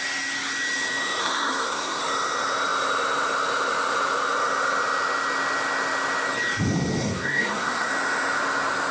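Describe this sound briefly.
Hair dryer blowing steadily on a fixed-temperature heat detector, with a thin steady whistle in its noise.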